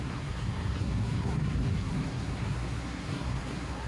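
Heavy downpour hissing steadily, with a low rumble of thunder that swells over the first two seconds and slowly fades.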